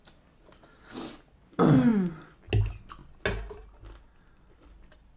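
A person clears their throat about two seconds in, the sound falling in pitch, after a short breath a second earlier. A few sharp knocks of cutlery on a plate follow.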